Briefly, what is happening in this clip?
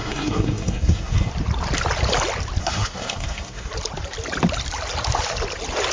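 Wind rumbling on the microphone over water splashing and lapping against an open canoe on choppy lake water.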